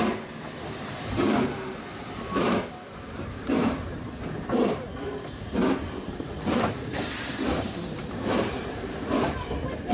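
Steam locomotive 60163 Tornado, a three-cylinder LNER Peppercorn A1 Pacific, starting its train away from a stand: about ten heavy exhaust chuffs, roughly one a second and gradually quickening, with steam hissing steadily between them.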